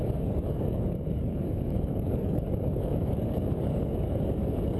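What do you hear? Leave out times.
Steady, loud wind noise on the microphone from the airflow of a paraglider in flight, a low rushing buffet with no break.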